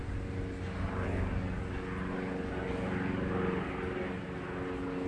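A distant engine droning steadily, with a low hum that holds its pitch.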